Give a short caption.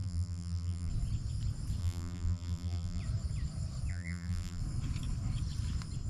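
Insects chirping steadily in several high-pitched continuous trills, over a low steady rumble.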